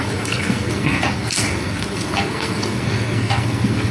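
Fingers mashing and picking through fish curry in a small steel bowl: faint wet squishing with scattered small clicks, one sharper click about one and a half seconds in.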